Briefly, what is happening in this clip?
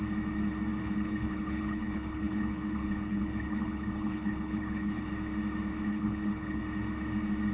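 Case IH Magnum 315 tractor's diesel engine running, heard from the cab roof.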